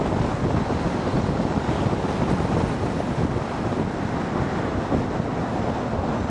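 Steady wind buffeting on a helmet-mounted camera's built-in microphone while riding a 2016 Zero DSR electric motorcycle at road speed, a rushing, fluttering noise heavy in the low end.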